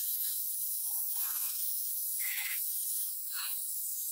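Compressed-air blow gun hissing as it blows dust and thread waste off a sewing machine's automatic thread trimmer, with short louder gusts about one and a half, two and a half and three and a half seconds in.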